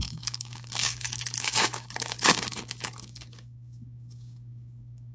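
A foil trading card pack being torn open, its wrapper crackling and crinkling for about two and a half seconds and then stopping.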